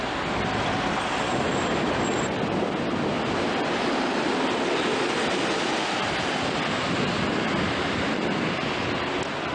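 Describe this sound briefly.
Steady street traffic noise with double-decker sightseeing buses driving through the intersection.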